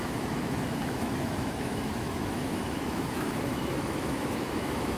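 Steady rushing of river water flowing past, an even noise with no breaks.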